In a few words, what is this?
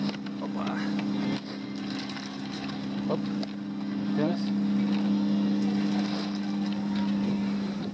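ski lift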